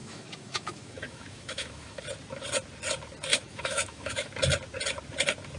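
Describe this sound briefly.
Pencil being twisted in a small plastic hand-held pencil sharpener.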